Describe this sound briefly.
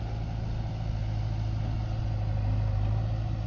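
Diesel engines of a Mahindra 575 DI tractor and a JCB 3DX backhoe loader idling steadily with a low drone.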